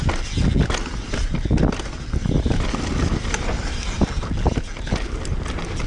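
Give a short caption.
Mountain bike descending a dry dirt and rock trail at speed: wind buffeting the microphone and tyres rolling over dirt and stones, with frequent knocks and clatters from the bike over bumps and rocks.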